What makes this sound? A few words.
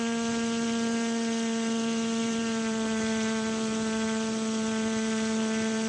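model paramotor motor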